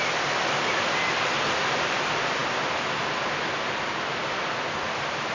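Wind rustling the leaves of a tree: a steady, even hiss of leaves that eases slightly toward the end.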